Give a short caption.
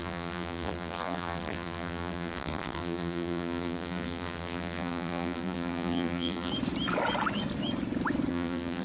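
A hooked fish splashing and thrashing at the water's surface.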